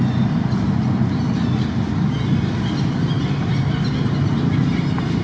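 Steady low hum of a running engine, with faint scattered ticks over it.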